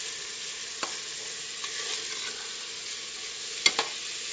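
Washed lentils and tomato masala sizzling in oil in an aluminium pressure cooker while a metal spatula stirs and scrapes them: the dal being briefly roasted before water goes in. A few sharp clinks of the spatula against the pot, about a second in and two close together near the end, the loudest sounds.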